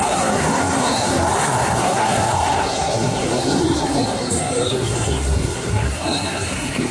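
Distant city traffic noise heard from high above the road, with a few short bird chirps about three and a half seconds in.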